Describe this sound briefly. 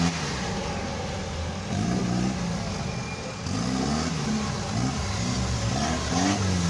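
Off-road buggy engine revved up and down again and again as it crawls a steep dirt section, its pitch repeatedly rising and falling in short surges.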